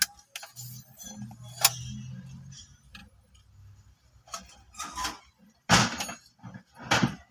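Clicks and knocks from handling a car stereo head unit and plugging its wiring harness connectors in, with three louder noisy bursts in the last three seconds.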